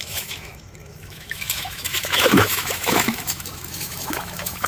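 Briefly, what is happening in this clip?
Dogs wading through shallow creek water, the water sloshing and trickling around their legs. Several louder splashes come through.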